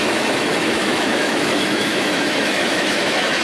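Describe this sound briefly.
Freight train's tank cars and covered hoppers rolling past close by on curving track: a steady rumble of wheels on rail with a thin, high wheel squeal running through it.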